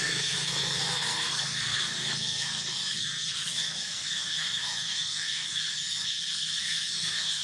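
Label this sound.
insects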